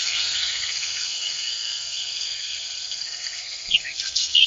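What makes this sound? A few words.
birds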